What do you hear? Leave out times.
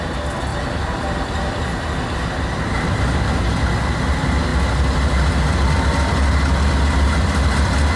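Diesel locomotives running under load during yard switching.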